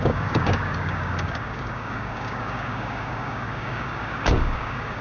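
Car doors shut twice, about a second apart, after some light clicks and rustling at the start, over the steady background noise of the car.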